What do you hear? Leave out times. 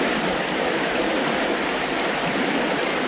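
Shallow, fast-flowing river running over stones.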